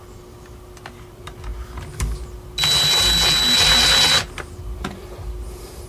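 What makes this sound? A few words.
cordless driver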